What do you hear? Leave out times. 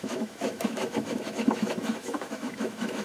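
Screwdriver turning screws out of the bottom of an old tape recorder's case: a run of small irregular clicks and scraping.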